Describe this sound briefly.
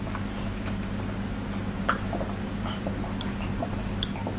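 Close-up eating sounds: scattered sharp mouth clicks and soft wet smacks of chewing, and fingers squishing rice in curry, over a steady low hum.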